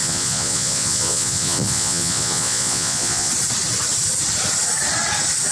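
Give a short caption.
Steady high-pitched hiss of outdoor background noise.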